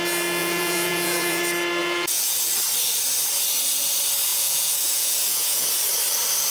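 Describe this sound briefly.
Electric jointer-planer running with a steady hum, the hiss of its cutterhead coming and going as boards are fed across it in about four passes.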